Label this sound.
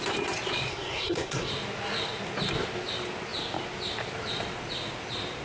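bird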